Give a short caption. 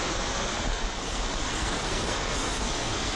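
Wind buffeting the microphone of a first-person camera: a steady rushing noise with low, uneven rumbling gusts.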